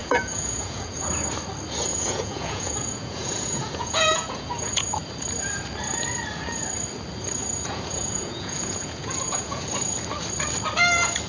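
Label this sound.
chicken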